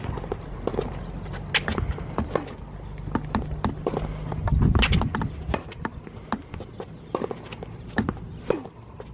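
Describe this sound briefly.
Tennis rally on a hard court: sharp pops of the racket strings striking the ball and of the ball bouncing, at an irregular rally rhythm, mixed with the player's footsteps as she moves along the baseline.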